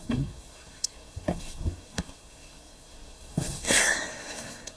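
A cat attacking its reflection in a mirror: a sharp knock against the mirror at the start, a few soft thumps of paws, and a short noisy burst about four seconds in.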